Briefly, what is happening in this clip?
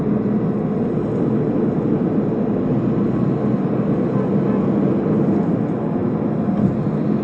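Steady road and engine noise heard from inside a moving vehicle, a constant low rumble and hum.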